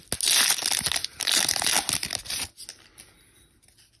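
A foil trading-card pack wrapper being torn open and crinkled in a few loud crackling bursts with a sharp click, stopping about two and a half seconds in.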